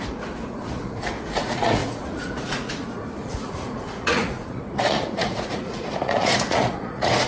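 Stiff paper cone rustling and crinkling as it is held, painted and turned in the hands: a few short rustles, more of them near the end.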